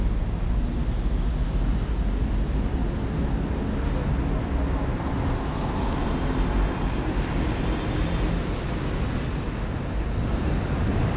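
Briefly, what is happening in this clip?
City street traffic on a wet road: vehicle engines humming, rising and falling in pitch, over a steady wash of tyre and road noise.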